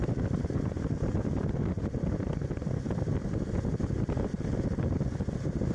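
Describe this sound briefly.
Motorcycle riding at steady road speed, heard from the bike itself: a steady low rush of wind on the microphone with the engine running underneath.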